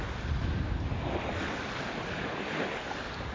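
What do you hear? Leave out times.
Sailing yacht's hull pushing through choppy sea, with water rushing and splashing along the side and wind buffeting the microphone.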